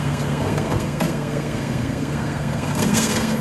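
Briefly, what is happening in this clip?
Hydraulic injection moulding machine running.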